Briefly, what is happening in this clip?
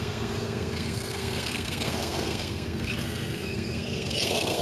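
Thunder Tiger Jackal 1/10-scale electric 4WD RC buggy driving on loose dirt: its motor and tyres on the dirt swell and fade as it moves around, over a steady low hum.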